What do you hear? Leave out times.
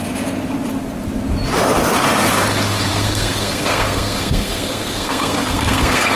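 The haul rope of a 1959 Doppelmayr T-bar lift running over the tower's sheave rollers, with a steady low hum and rattling spells as the rope and hangers pass the rollers.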